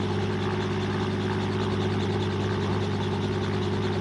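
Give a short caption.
Robinson R44 Clipper II helicopter running on the ground with its main rotor turning.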